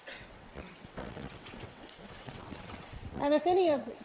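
A congregation sitting down in wooden church pews, making irregular knocks, thumps and shuffling. A voice starts speaking near the end.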